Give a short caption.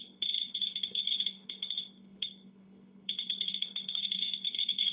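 WB Johnson GSM-500 Geiger counter with pancake probe clicking rapidly through its speaker, about 1,100 counts per minute, as it detects radiation from trace cesium-137 in a spark gap tube held against the probe.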